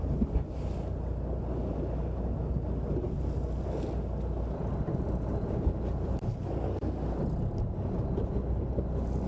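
Fishing boat's engine running with a steady low hum, with wind buffeting the microphone and waves washing against the hull.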